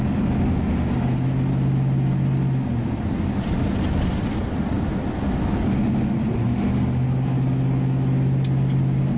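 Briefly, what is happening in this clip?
1966 Dodge Dart GT's engine running while driving, heard from inside the cabin over road noise.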